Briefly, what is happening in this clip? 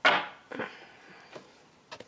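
Tarot cards being handled.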